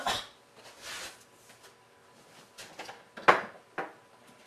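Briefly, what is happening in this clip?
Kitchen utensils and dishes clattering on a counter.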